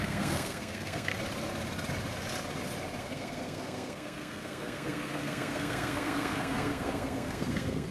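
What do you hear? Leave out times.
Vintage Ford Model T cars driving along a road, engines running with road noise.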